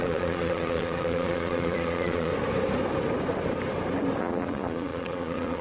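Motorcycle riding at low speed: its engine running steadily under wind rushing over the camera microphone, easing a little as the bike slows.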